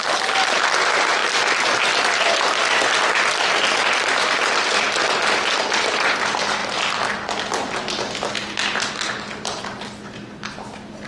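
Audience applauding: the clapping starts abruptly, stays full for about six seconds, then thins out to scattered claps and dies away near the end.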